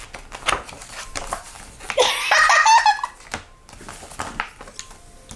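A young child laughing: a giggling burst about one and a half to two and a half seconds in, amid soft taps and paper sounds from handling a picture book's pages.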